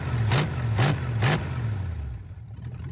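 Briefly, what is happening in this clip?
The 1957 Plymouth Belvedere's engine running, held on the throttle by hand at the carburetor.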